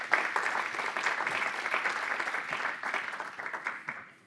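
Audience applauding, many hands clapping at once, dying away near the end.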